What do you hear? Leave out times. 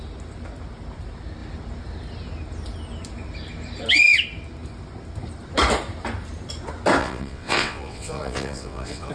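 Scattered clicks, knocks and rustling of people moving between the seats of a car with its doors open and buckling and unbuckling seat belts.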